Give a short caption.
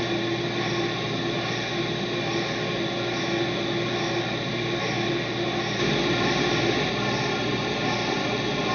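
Steady mechanical hum of running aquarium equipment, such as a circulation powerhead and pumps, with a water-noise hiss.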